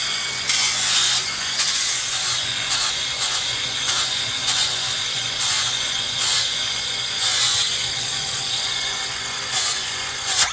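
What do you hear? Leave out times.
Cordless angle grinder with an abrasive disc grinding cedar: a steady high motor whine that sags briefly each time the disc is pressed into the wood, over a rasping scour.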